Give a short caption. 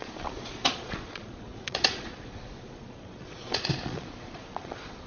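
A kitten playing on bare wooden floorboards: irregular light clicks and knocks.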